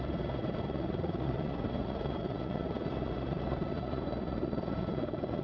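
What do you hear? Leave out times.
Helicopter engine and rotor running steadily, heard from inside the cabin: a dense rumble with a steady high whine over it.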